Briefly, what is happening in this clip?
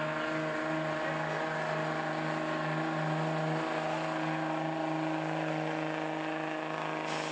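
Diesel pickup engine running flat out at a steady high rpm under the load of a pull.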